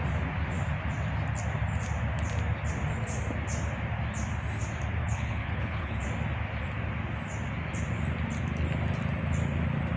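Riverside ambience: a steady hiss with a low rumble, and short high-pitched chirps from a small creature repeating about twice a second.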